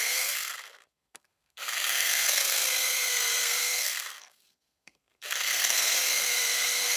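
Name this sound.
chainsaw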